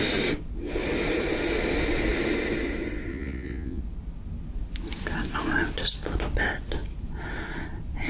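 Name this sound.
breathing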